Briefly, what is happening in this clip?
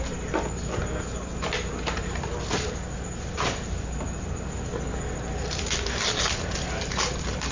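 Foil trading-card pack wrappers being torn open and the cards handled.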